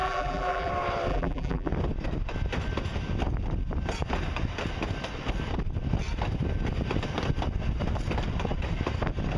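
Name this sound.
steam train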